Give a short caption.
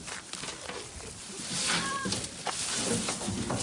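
Dry hay rustling and crackling, with scuffling, as a Boer goat kid is pulled out of a hay feeder by hand.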